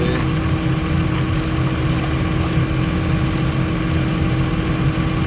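Case IH Puma 200 CVX tractor's six-cylinder diesel idling steadily, heard from inside the cab: an even low drone with a constant tone over it.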